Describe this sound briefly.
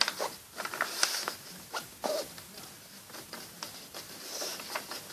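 A sheet of paper being handled and folded: faint, irregular rustling and crinkling with short crackles as it is creased and lifted.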